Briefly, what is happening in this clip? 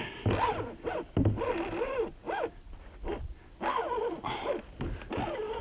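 Fishing reel's drag letting out line in repeated zipping bursts that rise and fall in pitch, as a hooked roosterfish pulls against it.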